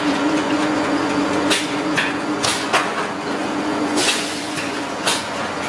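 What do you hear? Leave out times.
Automatic wooden spoon hot pressing machine running: a steady motor hum under frequent irregular clicks and clatter of wooden spoons moving through the feeder, with three short bursts of hissing.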